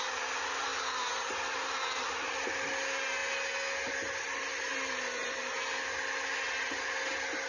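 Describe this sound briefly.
Small angle grinder with a sanding disc running steadily at a constant pitch while sanding down a wooden piece fitted into a buffalo horn, the disc rubbing and hissing on the wood.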